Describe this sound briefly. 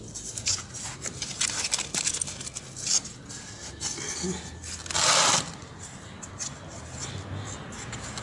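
Hands handling a seedling in its soil-filled plastic pot: irregular rustling and crackling.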